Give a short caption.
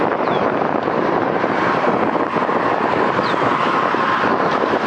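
Steady high-pitched squeal of freight-car wheels on the rails, wavering a little in pitch, over a continuous rush of rolling noise.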